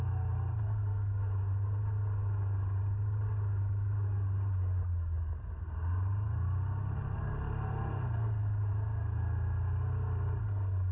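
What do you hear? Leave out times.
ATV engine running under changing throttle.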